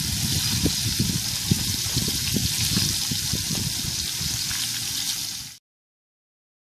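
Hot oil sizzling steadily as small mojarra fish fry in a metal pan over a wood fire, with small crackles throughout. The sound cuts off abruptly near the end.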